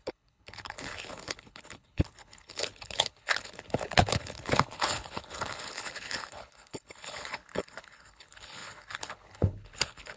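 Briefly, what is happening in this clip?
Thin clear plastic shrink-wrap being torn open and peeled off a stack of cork trivets by hand. Scattered rips and crackles come first.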